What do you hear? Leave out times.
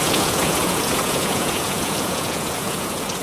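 Steady rain-like rushing noise, the masking bed of a subliminal affirmation track, with faint scattered ticks. It holds steady.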